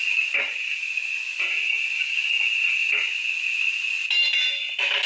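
A metal spoon knocking and clinking against a metal pan of simmering tempering water with green chillies and mustard seeds, a few separate knocks then a quick cluster of clinks near the end, over a steady hiss.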